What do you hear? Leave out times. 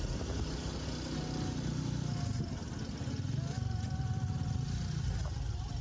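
Small motorcycle-type engine running while the vehicle is under way, its pitch and level shifting with the throttle, with wind and road noise rushing past the open side.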